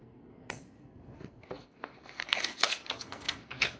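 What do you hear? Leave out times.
Plastic LEGO plates and small parts clicking and snapping together in the hands, with scattered sharp clicks and a few short rattling bursts of pieces being handled.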